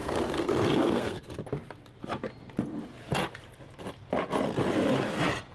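Utility knife scoring a dense waterproof wallboard along a metal T-square, heard as a long scratchy cutting stroke. This is followed by sharp knocks and clicks, then a second scraping, tearing stretch as the board is bent along the score line.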